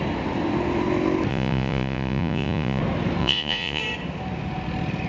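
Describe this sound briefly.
Busy mixed street traffic.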